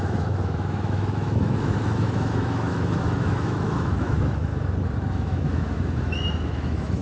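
A road vehicle's engine running steadily, with a brief high chirp about six seconds in.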